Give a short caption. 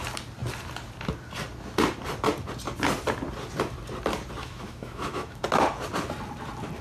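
A taped cardboard box being cut and pulled open by hand: irregular crinkling, scraping and sharp snips or tears of tape and card.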